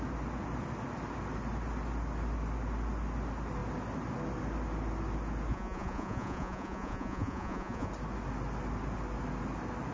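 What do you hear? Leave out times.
Steady cabin noise inside an Airbus A320-200 in flight: an even rush of engine and airflow noise with a deep low rumble.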